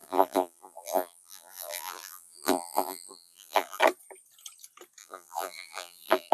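Water sloshing and splashing in a 16-litre sprayer tank as wettable-powder fungicide is stirred in. The strokes come irregularly, with a few sharp knocks.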